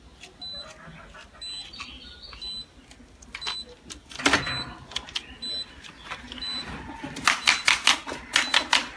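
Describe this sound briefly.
Handling noise from work on a miniature circuit breaker in a metal distribution box: scattered plastic clicks and a few knocks as the breaker and its wires are handled.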